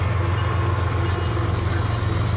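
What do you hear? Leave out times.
Two Canadian Pacific GE diesel-electric locomotives, an ES44AC and an AC4400CW, running under power as they pass with a freight train, a heavy low engine drone.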